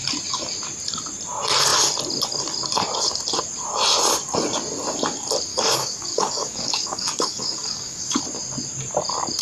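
A person slurping and chewing noodles, with several short slurps and small clicks of a metal fork against a glass bowl.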